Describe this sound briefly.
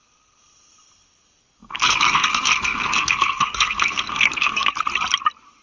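Scuba regulator underwater.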